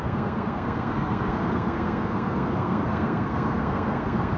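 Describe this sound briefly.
Loud, steady rush of wind buffeting through an open car window at highway speed, mixed with road noise, heard inside the cabin.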